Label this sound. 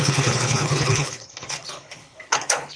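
sewing machine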